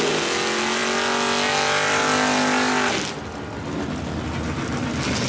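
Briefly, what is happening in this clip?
A drag car launches off the line and accelerates hard down the strip.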